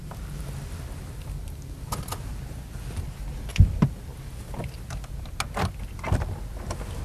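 Scattered clicks and light knocks from someone shifting about in the front seat of a parked car, with two sharper knocks about three and a half seconds in, over a low steady rumble.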